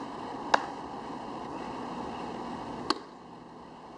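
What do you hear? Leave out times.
Three sharp impacts of a softball.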